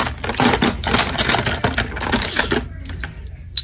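Small plastic jars of nail-art glitter and decorations clicking and clattering against each other as they are handled: a quick run of sharp clicks for about three seconds, then a few stray taps.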